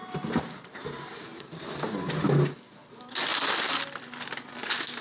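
Paper and plastic packing material rustling and crinkling in bursts as paper-wrapped packages are handled, with a short vocal sound about halfway through.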